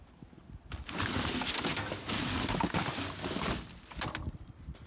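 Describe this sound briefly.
Salvaged junk being shifted around by hand: rustling and clattering of boxes, bags and tools.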